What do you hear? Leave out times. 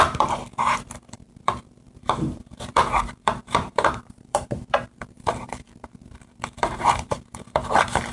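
Plastic spoon stirring and scraping sticky, half-formed slime of glue, shaving cream and contact solution in a bowl: a busy, irregular run of short clicks, scrapes and squelches.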